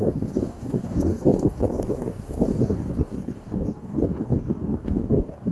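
Wind buffeting the microphone in irregular gusts.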